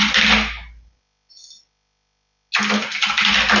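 Typing on a computer keyboard, picked up by the presenter's microphone. It comes in two stretches, one in about the first second and one in the last second and a half, with silence between.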